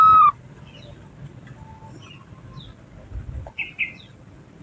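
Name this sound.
monkey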